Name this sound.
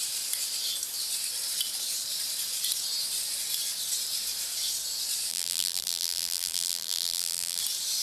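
servo motor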